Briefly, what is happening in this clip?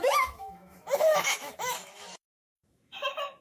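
Baby vocalising.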